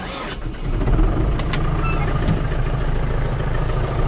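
Massey Ferguson 5440 tractor's diesel engine starting up for the first time after new injector return hoses were fitted. It comes in suddenly, catches within about a second, and settles into a steady idle.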